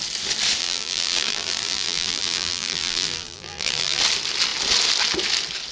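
Plastic bubble wrap crinkling and rustling as it is handled and pulled back inside a cardboard box, with a sharp click about three and a half seconds in.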